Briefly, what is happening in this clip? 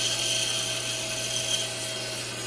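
Bandsaw running and its blade cutting through a thick wooden block.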